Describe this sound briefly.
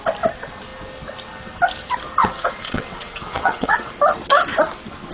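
Four-week-old Labrador puppies giving short, high whimpers and yips.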